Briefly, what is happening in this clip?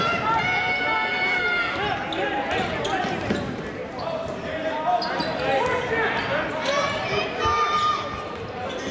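Live basketball game in a gym: the ball bouncing on the hardwood court and shouting voices, echoing in the large hall.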